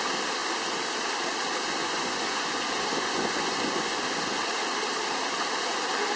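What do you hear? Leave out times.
A large city fountain's jets and water cascading over its tiered stone rims into the basin.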